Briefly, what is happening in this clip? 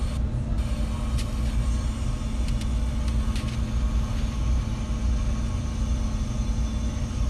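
Steady low machine hum and rumble with a faint hiss.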